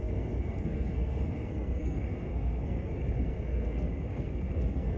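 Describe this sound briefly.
Mugunghwa-ho passenger train running along the track: a steady low rumble of wheels and carriage, with a few faint clicks along the way.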